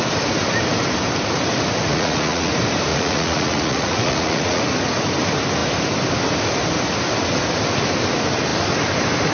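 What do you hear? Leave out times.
A fast, silt-laden mountain river in spate rushing over stones close by: a loud, steady roar of white water that never lets up.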